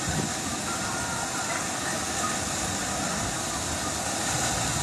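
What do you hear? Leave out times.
Tsunami surge water rushing and churning as it floods over the shore and around trees, a steady loud rush with a low rumble.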